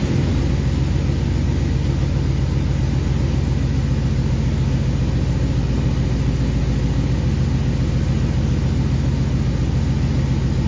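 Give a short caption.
Freshly swapped 5.7-litre HEMI V8 in a 2nd-gen Dodge Ram 1500 running steadily at low speed just after starting, on Holley Terminator X fuel injection.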